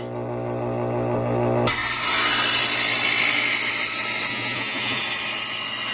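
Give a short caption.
Chef's Choice Hybrid 250 electric sharpener running while a cleaver is pulled slowly through its stage-one diamond abrasive discs: a steady motor hum under a hiss of steel being ground.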